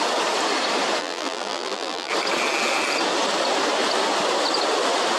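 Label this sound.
outdoor ambience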